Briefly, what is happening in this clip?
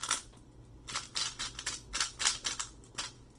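A brand-new Weilong WR M magnetic 3x3 speedcube being turned quickly by hand.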